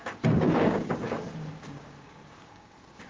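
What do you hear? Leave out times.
A large whiteboard being moved and set against a wall.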